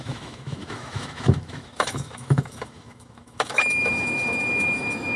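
Keys jangling and clicking at the Mitsubishi box truck's ignition. Nearly four seconds in, a steady high-pitched dashboard warning tone comes on with a low steady hum as the ignition is switched on ahead of the cold start.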